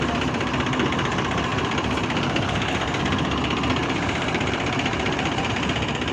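Combine harvester's diesel engine running steadily.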